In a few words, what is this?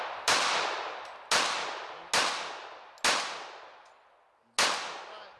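pistol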